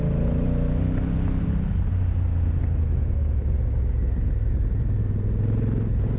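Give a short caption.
Honda Africa Twin motorcycle engine under way on a gravel road. Its pitch climbs and drops back several times as it accelerates and changes up through the gears, over steady wind and tyre noise.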